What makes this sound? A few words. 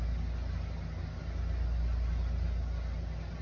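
machine hum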